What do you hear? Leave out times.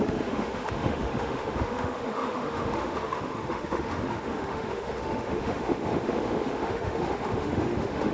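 A steady mechanical rumble, like a running engine or machine, holding at an even level throughout.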